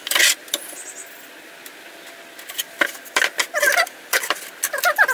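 Clicks and knocks of a plywood pattern and a steel rule being handled and set down on a metal-topped workbench, busiest in the second half, with a few short high squeaky whines near the end.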